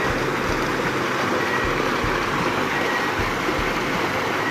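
River water rushing and tumbling over rocks in a small cascade, a steady loud rush.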